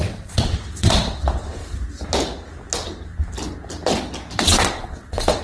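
Footsteps on a wooden floor laid with rugs: irregular taps and soft thumps, one or two a second.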